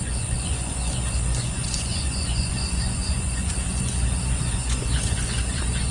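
Insects trilling and chirping: two steady high trills, and bursts of a rapid repeated chirp that come and go. Under them is a steady low rumble, with a few faint clicks.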